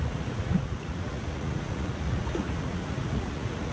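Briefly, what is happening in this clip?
Steady rushing of a waterfall.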